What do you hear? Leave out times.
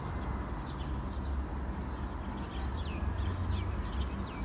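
Small birds chirping and twittering, scattered calls throughout, over a steady low outdoor rumble.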